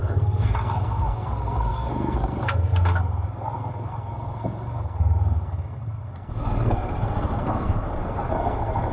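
Royal Enfield Himalayan single-cylinder motorcycle engine running with a low, pulsing thump; its note changes about six and a half seconds in.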